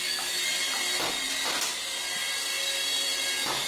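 Sky Force Stunt Copter toy twin-rotor RC helicopter in flight, its small electric motors and rotors giving a steady high whine. A few sharp clicks break in, about a second in, twice near the middle, and near the end.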